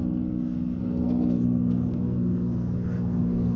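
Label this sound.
boat motor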